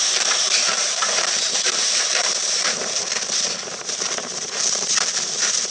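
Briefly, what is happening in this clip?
Steam hissing from the LMS Princess Coronation Class Pacific No. 46233 'Duchess of Sutherland', a steady hiss that slowly fades.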